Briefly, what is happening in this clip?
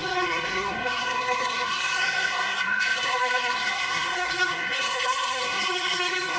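Two-tone sirens of fire engines on an emergency run, alternating between a high and a low note, with the low rumble of the trucks' engines underneath.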